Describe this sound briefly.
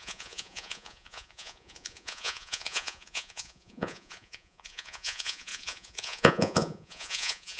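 Small clear plastic hardware bag crinkling and crackling in the hands as bolts and spacers are picked out of it.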